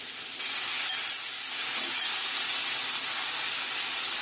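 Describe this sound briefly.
Marinated chicken pieces sizzling in hot mustard oil in a kadhai as they go in one by one on top of the browning onions.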